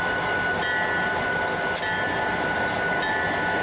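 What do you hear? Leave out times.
A string of diesel locomotives rolling past, engines running.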